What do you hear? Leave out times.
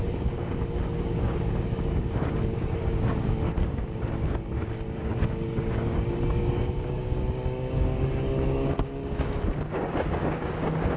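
Yamaha R6 inline-four sportbike engine under way, heard from a camera on the bike with wind noise on the microphone.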